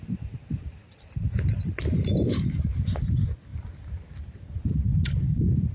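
Metal ID tags on a pug's collar clinking and jingling as the dog moves, over low, uneven rumbling.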